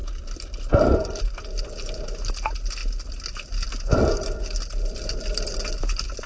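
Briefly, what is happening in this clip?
Underwater sound picked up by a camera in its waterproof housing: a muffled steady rush and hum.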